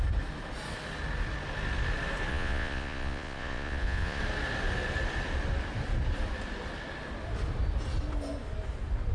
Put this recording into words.
skating, playing, sun, wind, clouds